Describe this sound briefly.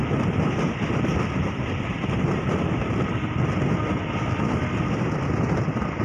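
A moving MEMU electric passenger train running along the track, heard at its open door: a steady, loud rumble of wheels on rail mixed with rushing air.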